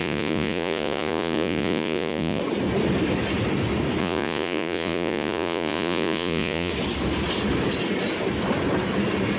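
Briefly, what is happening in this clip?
Freight train of tank cars passing close by: a loud, steady rumble of steel wheels on rail, with repeated clicks as the wheels cross rail joints.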